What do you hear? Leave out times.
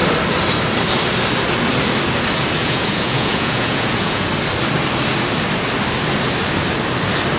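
Steady hiss-like running noise on a model railroad layout.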